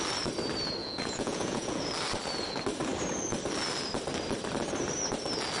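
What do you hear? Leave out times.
Aerial fireworks bursting in a dense, continuous barrage of crackling and popping.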